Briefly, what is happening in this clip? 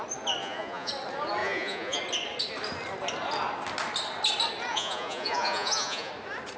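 Basketball being dribbled and bounced on a hardwood gym floor, with short shoe squeaks and indistinct shouting voices of players and spectators echoing in the gym.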